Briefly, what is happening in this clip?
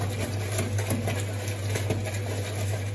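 Hajdú Energomat Komfort top-loading washing machine running with its drum turning: a steady low motor hum under a busy rattling clatter.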